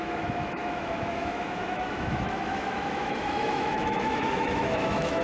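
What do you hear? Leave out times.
CFL Series 2200 double-deck electric multiple unit running in to the platform, its rumble growing steadily louder as it approaches.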